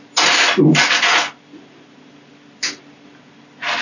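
Small loose Lego plastic pieces being sifted and handled on a tabletop: a burst of rattling plastic, a single short click about two and a half seconds in, then more rattling near the end.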